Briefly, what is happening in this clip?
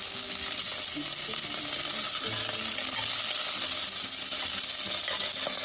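Chicken pieces and chicken fat sizzling steadily in a hot stainless steel pot as the fat renders out, with scattered clicks and scrapes of a metal spoon against the pot.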